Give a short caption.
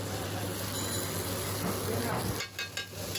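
Metal spatula scraping and clacking on a large flat iron griddle over the steady sizzle of chicken frying on it. The sharp clacks come now and then.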